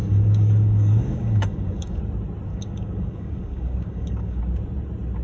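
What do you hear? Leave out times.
Cabin sound of a Nissan Titan pickup's V8 driving slowly on a residential street.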